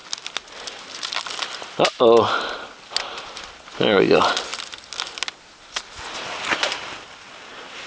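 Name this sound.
plastic bag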